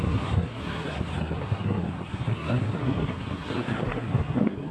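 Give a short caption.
KTM Duke 200's single-cylinder engine running while riding, largely buried under heavy wind buffeting on the microphone that swells and gusts irregularly.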